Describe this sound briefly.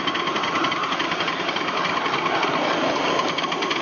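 Metre Maid miniature steam locomotive running along the track, its exhaust beats and running gear keeping up a fast, even rhythm, with wheels on the rails.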